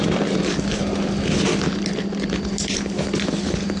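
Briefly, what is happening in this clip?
Crinkling and rustling of a black plastic or nylon bag being handled and opened, with scattered knocks and clicks. A faint steady hum sits underneath.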